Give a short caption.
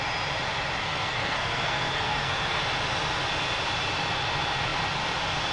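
Boeing AH-64 Apache's twin turboshaft engines running on the ground with the rotors turning, a steady turbine whine over even rotor and exhaust noise.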